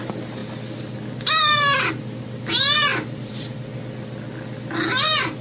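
Grey kitten meowing three times, each call rising then falling in pitch; the first call is the loudest.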